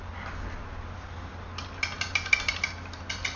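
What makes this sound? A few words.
glass clinking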